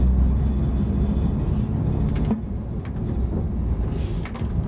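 Lisbon Remodelado tram running on street track, heard from inside the car: a steady low rumble that drops about halfway through as the car eases off, with a few sharp clicks. A short hiss with more clicks comes near the end as it closes up behind the tram ahead.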